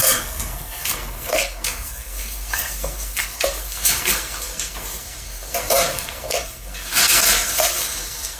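Dishes and kitchen items being handled: scattered clinks and knocks, the sharpest about five and a half seconds in, with a short rustling stretch around seven and a half seconds in.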